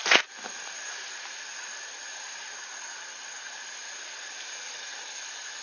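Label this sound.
insects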